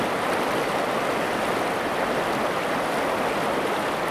river, Stream sound
Zoom H2n MS+XY
Jinfeng Township, 東64鄉道, 3 April